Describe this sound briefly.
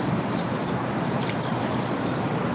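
Small birds chirping over a steady outdoor background rumble.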